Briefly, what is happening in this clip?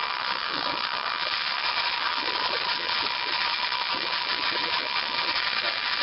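Handheld Conair hair dryer running steadily, a rush of air with a constant high whine, blowing heat onto a plastic car bumper cover to soften it so the dent can be pushed out.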